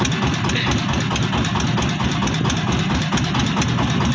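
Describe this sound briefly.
Boat engine idling steadily, a low hum with a fast, even pulse.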